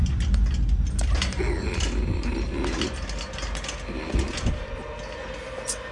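A deep low rumble fading away. Over it come scattered metallic clicks and creaks, fitting steel scaffolding being climbed.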